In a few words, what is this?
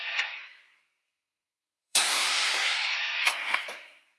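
rifle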